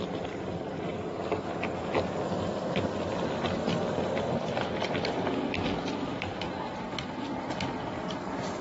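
Model steam locomotive, a Trix 'Tristan', pulling a short train along the layout: a steady running whir from the locomotive and wheels, with irregular sharp clicks as the wheels cross rail joints and points.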